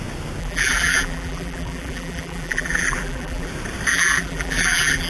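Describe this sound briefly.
Strokes of a PFERD Chain Sharp CS-X filing guide, which files the cutter and the raker together, rasping across a chainsaw chain.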